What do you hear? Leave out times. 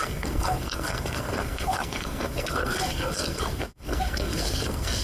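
A person chewing a mouthful of raw green vegetable close to the microphone: many short, crisp, wet crunching clicks.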